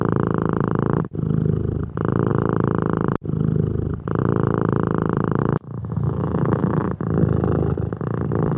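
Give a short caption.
Domestic cat purring close to the microphone, a steady low purr in long breaths with short gaps between them. A few sudden breaks mark cuts from one purring recording to another.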